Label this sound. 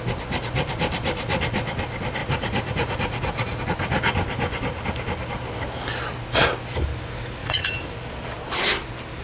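file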